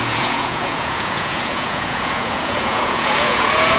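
Rental go-kart engines running on the circuit: a steady mixed drone of several karts, with one higher, rising engine note coming in near the end.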